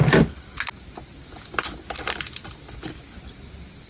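Small plastic miniature pieces being handled by fingers: a louder knock at the very start, then sharp light clicks about a second in and near two seconds, with fainter ticks between.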